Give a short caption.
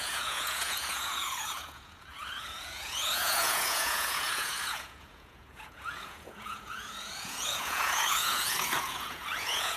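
WLtoys A979-B electric RC monster truck driving fast: the motor and drivetrain whine, gliding up and down with the throttle in repeated spurts, with short breaks where it lets off.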